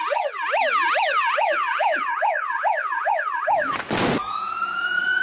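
Siren from a handheld megaphone: a fast yelp sweeping up and down about twice a second, then a short loud blast about three and a half seconds in, followed by a slow rising wail.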